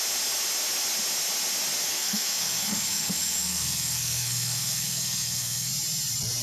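Drill press motor running with a steady whirring hiss and a thin high whine while its bit is fed down into a PVC pipe; the cutting adds a low grind from about four seconds in. At the end the motor is switched off and its whine falls away as it spins down.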